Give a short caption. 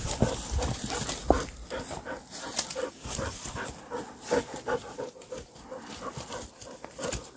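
Dogs panting close to the phone while a hand pets them, with irregular rustling and handling noise.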